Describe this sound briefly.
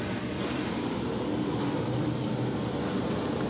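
In-bay automatic car wash spraying tri-foam and water over the car: a loud, steady rush of spray on the roof and glass, heard from inside the cabin.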